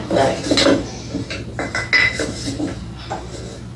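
Metal kitchen utensils (wire whisks, tongs and a spatula) clinking against each other as they are handled and set into a utensil pot, a few separate clicks with one sharp ringing clink about two seconds in.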